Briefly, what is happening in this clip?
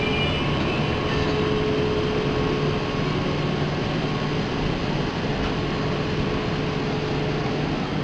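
English Electric DM/D class electric multiple unit running along the platform, with a steady low hum and running noise.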